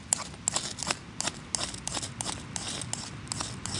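Dry leaves and birch bark crinkling in short, irregular crackles as hands squeeze and fold a tinder nest around a smouldering ember, nursing it toward flame.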